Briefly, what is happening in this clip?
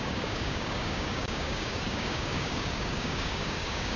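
Steady rushing of a waterfall and whitewater rapids: an even, continuous hiss of tumbling water, heaviest in the low range, with no single splashes standing out.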